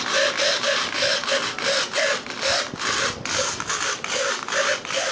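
RC hobby servos whirring in short bursts, about three a second, as the model's control surfaces are flicked back and forth. The run starts and stops abruptly.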